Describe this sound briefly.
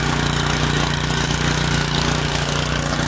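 Honda FJ500 power tiller's GX160 single-cylinder four-stroke engine running steadily under load while its rotary tines churn through soil and the ridger cuts a furrow.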